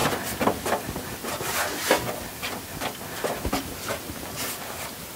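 A cloth rag wiping the glass screen of a CRT television: faint, irregular rubbing strokes.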